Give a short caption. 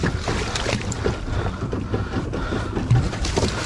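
Wind buffeting the microphone over water lapping and sloshing against a small open fishing boat, with a busy crackle of small splashes.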